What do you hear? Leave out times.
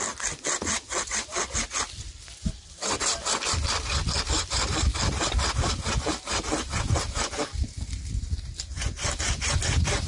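Hand saw cutting through wood in quick, even back-and-forth strokes, in several bouts with short pauses between them.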